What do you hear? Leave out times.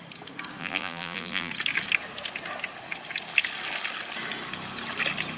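Masala-coated fish pieces deep-frying in hot oil in a clay pot, the oil sizzling with a steady stream of small crackles and pops.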